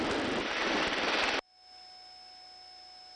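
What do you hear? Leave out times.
Helicopter intercom audio: a steady background hum with faint steady whine tones.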